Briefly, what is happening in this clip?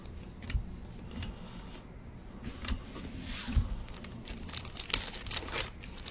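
Trading cards being flipped and slid through a person's hands one after another: faint, irregular rustles and light card-on-card clicks.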